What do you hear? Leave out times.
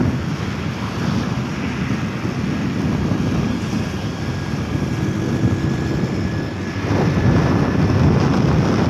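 Wind rushing and buffeting over the microphone of a camera on a moving road vehicle, with road and engine noise underneath; the rumble swells and dips.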